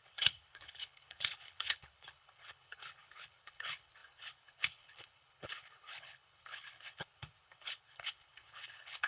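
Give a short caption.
Irregular short scraping and knocking strokes of hand work on bamboo.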